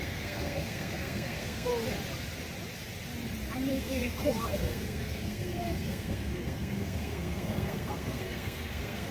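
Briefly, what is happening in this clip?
Steady rush of surf and wind, with the low voices of people murmuring nearby now and then.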